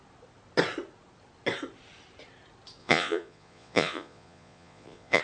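A woman coughing five times, roughly a second apart, after taking a hit from a glass bong.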